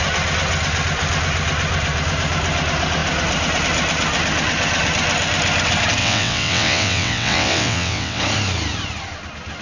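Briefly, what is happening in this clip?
Kawasaki KLV1000's V-twin engine idling steadily.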